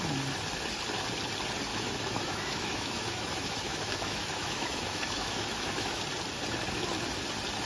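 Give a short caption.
Steady running water: a small stream flowing over rocks into a shallow pool.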